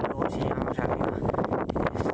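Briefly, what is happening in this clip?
Strong wind blowing across the camera's microphone, loud and gusty, with constant crackling buffets.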